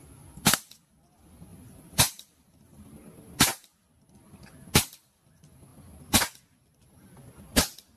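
Six sharp shots from a CO2-powered steel-BB pistol, fired about one and a half seconds apart.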